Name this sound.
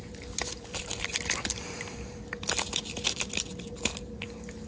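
fish handling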